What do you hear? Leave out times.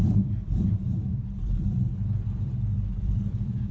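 Small-block Chevy V8 exhaust through Flowmaster Hushpower HP-2 mufflers, heard from inside the cab of a 1977 Chevy C10.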